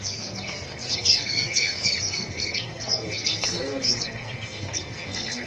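A flock of pleci dakun white-eyes kept together in one cage, chirping and twittering all at once, a dense chorus of rapid, high overlapping calls.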